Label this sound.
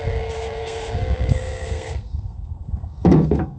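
hair clippers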